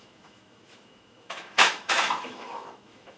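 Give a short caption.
Kitchen handling sounds: light clicks and knocks of things picked up and set down on a counter.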